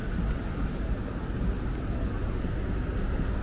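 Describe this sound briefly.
Busy city street ambience: a steady low rumble of traffic, with the voices of passers-by talking.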